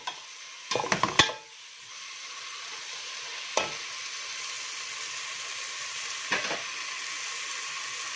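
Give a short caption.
Chicken pieces with onion and garlic frying in a metal pot, a steady sizzle. A slotted metal spoon knocks and scrapes against the pot.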